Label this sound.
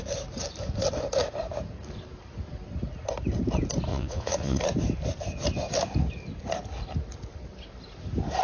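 scraping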